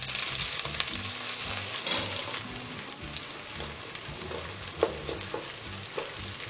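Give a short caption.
Sliced onions sizzling in hot ghee in an aluminium pot.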